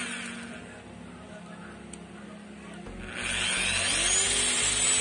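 Electric drive motor of a turning rig starting about two and a half seconds in, its whine rising in pitch as it spins up the rewound angle grinder armature and then running steadily with a hiss and a low throb. A short hiss comes just at the start.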